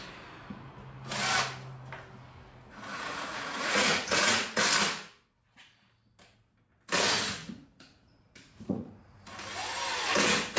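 Power drill driving 1-inch screws through the drawer box into the drawer face, in several short runs of a second or two with a quiet gap in the middle, seating the screw tight.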